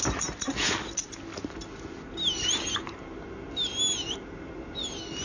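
A small dog whining in three short, high-pitched, wavering squeaks about a second apart. Clicking and rustling of the leash and collar come at the start.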